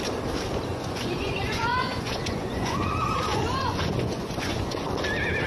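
A horse whinnying: a quavering, falling call about one and a half seconds in that wavers on until about three and a half seconds in, then another short call near the end.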